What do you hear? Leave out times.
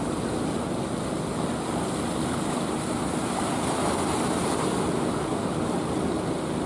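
Engines of wooden fishing boats running steadily, a low hum with a faint constant tone, over the wash of breaking surf.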